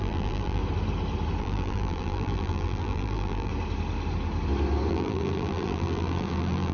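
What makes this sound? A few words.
tractor engine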